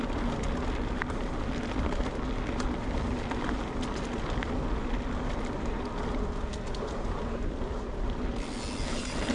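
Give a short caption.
Mountain bike on Maxxis Forekaster 29x2.20 tyres, run at lowered pressure, rolling fast over a rough, rocky trail: continuous tyre and ground noise with many sharp knocks and rattles from the bike, and wind on the microphone.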